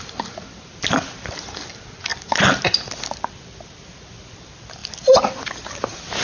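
A dog licking and smacking its mouth close up: about four short, separate wet mouth noises with quiet between, the loudest about two and a half seconds in.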